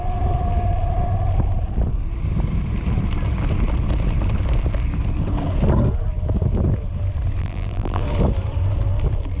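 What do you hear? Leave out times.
Wind buffeting the camera microphone over the rumble of a knobby mountain-bike tyre rolling on a dirt trail: a loud, steady low rumble.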